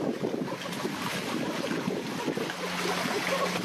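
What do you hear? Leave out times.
Sea water sloshing around a person wading at a rocky shoreline.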